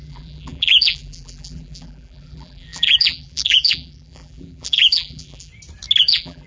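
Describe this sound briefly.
Caged prenjak (tailorbird) calling.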